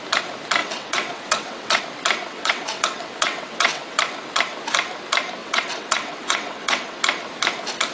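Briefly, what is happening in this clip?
Home-made solenoid engine running steadily.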